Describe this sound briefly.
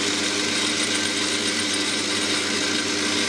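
Metal lathe running steadily while turning down a 304 stainless steel shaft, the cutting tool peeling off long stringy chips: a steady machine hum with a hiss over it.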